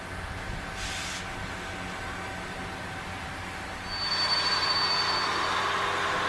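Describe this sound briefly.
NS class 6400 diesel-electric shunting locomotive idling with a steady low hum and fixed humming tones.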